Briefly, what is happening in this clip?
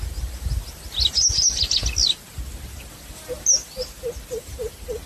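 Small birds chirping outdoors.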